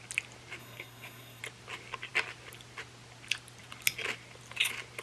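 A person biting and chewing crunchy chips loaded with creamy dip, with irregular crisp crunches and a faint steady low hum underneath.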